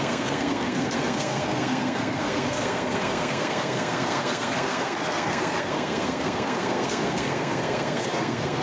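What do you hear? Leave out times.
Loaded freight train's hopper cars and boxcars rolling past, a steady, loud rumble and rattle of steel wheels on the rails.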